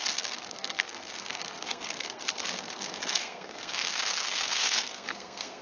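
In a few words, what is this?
plastic bag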